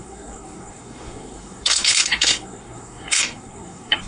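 Small parts and wire-lead indicators being handled on a desk: a quick cluster of clicks and rattles about two seconds in, then one sharp click.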